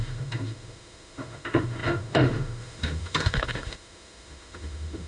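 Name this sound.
car body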